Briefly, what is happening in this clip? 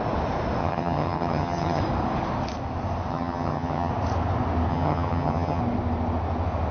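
Tri-Rail commuter train approaching.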